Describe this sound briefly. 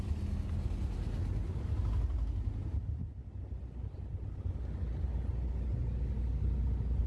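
Steady low road and engine rumble inside a moving Toyota Innova's cabin.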